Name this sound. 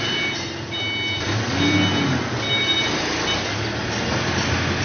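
forklift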